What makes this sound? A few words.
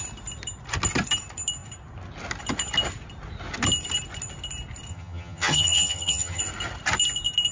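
metal jingle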